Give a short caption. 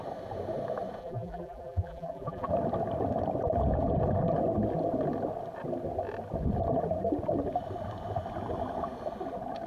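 Scuba diver's exhaled bubbles gurgling out of the regulator, heard muffled through the camera's underwater housing.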